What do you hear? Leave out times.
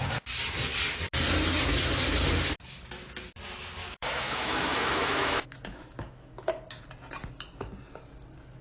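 Household cleaning sounds.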